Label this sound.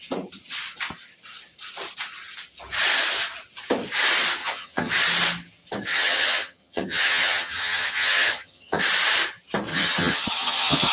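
angle grinder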